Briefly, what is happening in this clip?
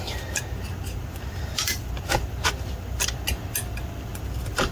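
Metal putty knife being worked under a laptop's lithium-polymer battery cells to cut the adhesive that holds them to the case: irregular clicks and short scrapes of the blade against the cells and aluminium case.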